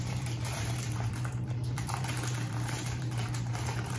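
A small plastic candy bag being handled and torn open at its tear strip by hand: soft crinkling and many small clicks, over a steady low hum.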